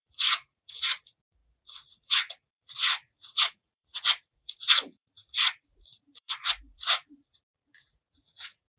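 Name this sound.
scissors on paper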